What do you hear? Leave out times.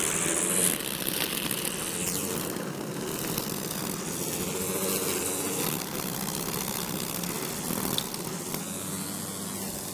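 Ryobi 24V battery-powered string trimmer running, its electric motor whine rising and falling in pitch as the spinning line cuts grass.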